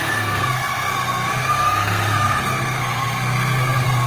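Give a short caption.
Handi Quilter Fusion longarm quilting machine stitching in precision (stitch-regulated) mode at 10 stitches per inch, a steady motor whine that wavers slightly in pitch as it is guided across the quilt.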